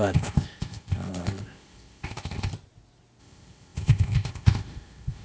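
Computer keyboard typing: three bursts of rapid keystrokes, about a second in, past the two-second mark and around four seconds in.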